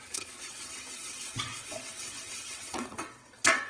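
Stainless steel pot and lid clanking: a few sharp metallic knocks that ring briefly, the loudest near the end, as the lid is handled with a cloth.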